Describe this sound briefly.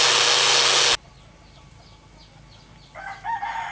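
Small power tool with a buffing wheel whirring steadily against steel pliers, its pitch wavering slightly under the pressure of the work.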